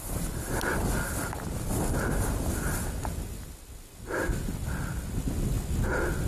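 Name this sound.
footsteps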